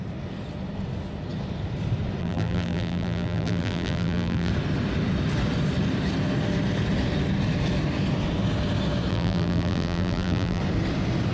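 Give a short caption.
ET22 electric locomotive hauling a freight train of covered wagons past at close range, its wheels clattering over the rail joints over a steady low rumble.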